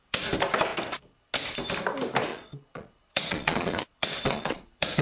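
Glued wood test joints giving way under load in a lever jig, a series of about five sharp cracks and wooden clatters as the lever arm and broken pieces drop, each dying away within a second.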